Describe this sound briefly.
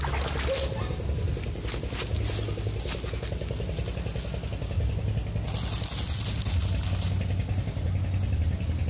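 Outdoor ambience with a steady low rumble of wind on the microphone.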